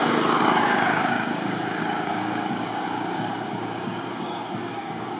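A vehicle passing along the road: a rushing noise that swells to a peak about half a second in and fades away, over a steady outdoor background.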